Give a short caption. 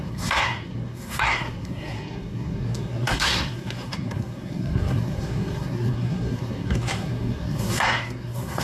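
Kitchen knife slicing raw potatoes on a plastic cutting board.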